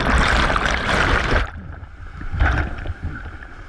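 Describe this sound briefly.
Whitewater rapid rushing and crashing right at the microphone.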